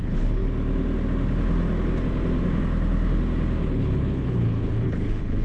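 John Deere 2755 tractor's diesel engine running steadily as the tractor is driven slowly, heard from inside the cab.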